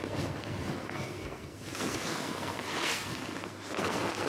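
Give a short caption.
Bed sheets and duvet rustling in a series of soft swells as someone moves about on the bed, with a few light handling clicks.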